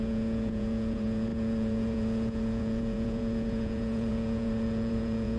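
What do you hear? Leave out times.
2021 Yamaha MT-09 SP's inline three-cylinder engine through a full M4 aftermarket exhaust, pulling through the gears.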